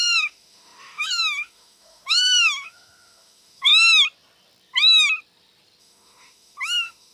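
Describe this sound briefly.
Newborn kitten, its eyes barely open, mewing over and over.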